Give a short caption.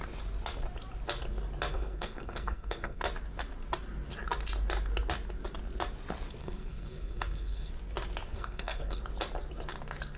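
Soft, powdery ice coated in matcha powder being bitten and chewed, a steady run of crisp crunches and crackles.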